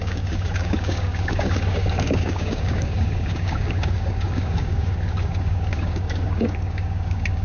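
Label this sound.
water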